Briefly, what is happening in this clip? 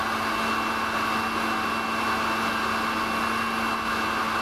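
Butterfly Rapid 750-watt mixer grinder running with its juicer jar, blending carrot and beetroot into juice: a loud, steady motor hum with a high whine.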